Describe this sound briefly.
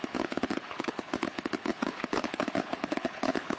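Daytime fireworks.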